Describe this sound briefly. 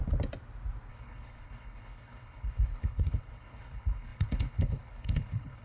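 Typing on a computer keyboard in several short bursts of keystrokes, with pauses between.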